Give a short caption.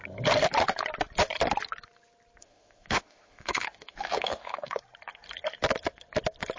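Lake water splashing and sloshing over a waterproof camera held at the surface, in irregular loud bursts with short gaps. A faint steady two-note hum sits in the gaps between the splashes.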